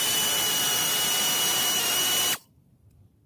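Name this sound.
motor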